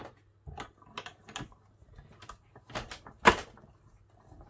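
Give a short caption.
Manual die-cutting machine being fed and cranked: plastic cutting plates knocked into place and the handle turned, giving a scattered run of clicks and knocks.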